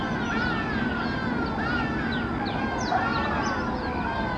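A chorus of many birds calling together: repeated sliding whistled notes with quick chirps over them, overlapping throughout.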